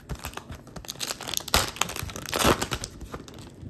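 A 2020-21 Upper Deck Overtime hockey card pack torn open by hand, its wrapper crinkling and ripping, with the loudest rips about two seconds in and again a second later.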